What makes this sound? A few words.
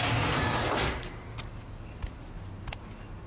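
bicycle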